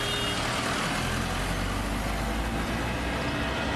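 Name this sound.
traffic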